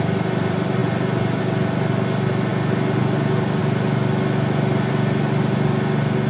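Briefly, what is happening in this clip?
The air compressor of a BD FACSCanto II flow cytometer's fluidics cart runs with a steady hum and hiss, on a cart whose pressure relief valve keeps opening.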